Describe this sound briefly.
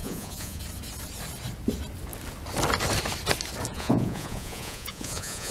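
Dry-erase marker writing on a whiteboard: faint, irregular scratching strokes with a few small taps as letters are finished.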